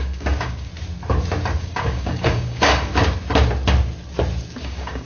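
A utensil scraping and tapping irregularly in a frying pan over sizzling, as eggs are scrambled on the stove.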